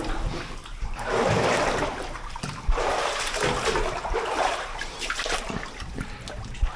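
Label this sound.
water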